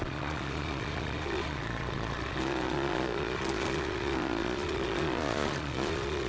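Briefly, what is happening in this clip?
Enduro motorcycle engine under load on a dirt trail, the throttle opened and closed over and over.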